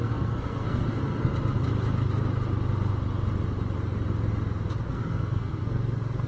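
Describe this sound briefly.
Yamaha Vixion motorcycle's single-cylinder four-stroke engine running steadily while riding at low speed, heard from on the bike.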